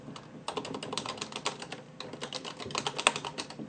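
Computer keyboard typing: a quick, uneven run of key clicks that starts just under a second in and goes on until near the end.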